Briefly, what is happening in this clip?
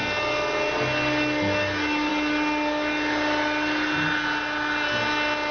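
Wheeled excavator's diesel engine and hydraulics running with a steady whine, the low engine note shifting in steps as the arm digs and swings soil into a dumper.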